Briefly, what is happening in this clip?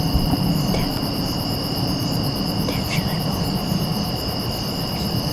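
Steady chorus of crickets and other insects trilling.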